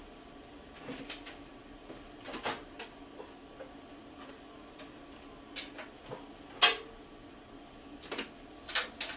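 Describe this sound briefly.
Laundry being handled at a stacked front-load washer and dryer: scattered soft clicks and knocks from the drums and doors as clothes are pulled out and moved.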